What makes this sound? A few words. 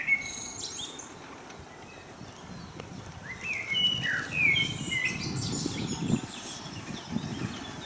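bird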